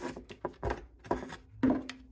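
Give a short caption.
Green Scotch-Brite pad rubbing over a plastic mower headlight housing in short, quick scrubbing strokes, scuffing the shiny plastic dull so paint will stick.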